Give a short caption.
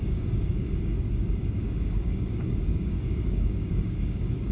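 Steady low rumble of a Boeing 737-800's airflow and CFM56-7B engines, heard inside the cabin on the descent toward landing.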